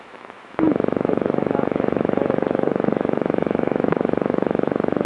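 A steady mechanical whirr with a fast, even pulse starts suddenly about half a second in and runs on unchanged, heard through the hiss of an old optical film soundtrack.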